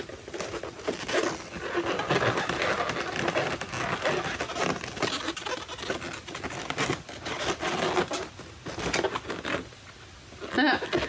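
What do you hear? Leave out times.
Latex twisting balloons rubbing, squeaking and crinkling as they are handled and twisted.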